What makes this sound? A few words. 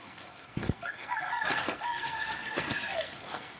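rooster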